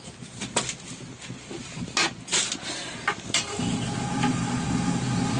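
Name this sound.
blowpipe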